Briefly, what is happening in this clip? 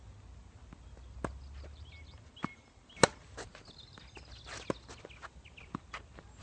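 Tennis ball being struck back and forth in a rally: sharp pops of racket hits and ball bounces.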